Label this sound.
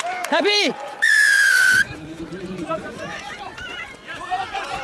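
whistle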